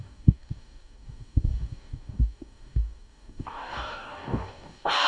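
A few soft, low thumps, then two heavy breaths about three and a half and four and a half seconds in, the second a longer, louder exhale like a distressed sigh.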